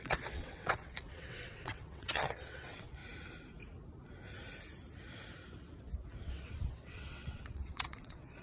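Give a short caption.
Homemade bottle rocket being fired.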